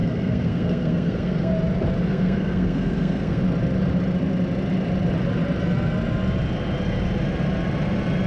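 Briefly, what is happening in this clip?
Claas Arion tractor's diesel engine running steadily as it tows a muck spreader, heard from right behind the tractor's hitch.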